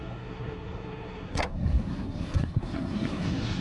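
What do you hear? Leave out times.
Yamaha Super Ténéré parallel-twin motorcycle riding on a dirt road, its engine and road noise running steadily.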